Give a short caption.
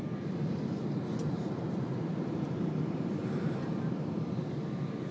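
Airliner cabin noise during the climb after takeoff: the jet engines and rushing airflow heard from inside the cabin as a steady low roar.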